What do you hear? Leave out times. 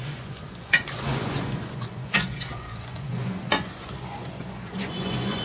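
Long metal ladle stirring and scraping thick carrot halwa in a large kadhai.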